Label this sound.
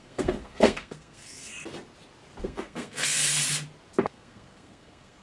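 tyre bead explosion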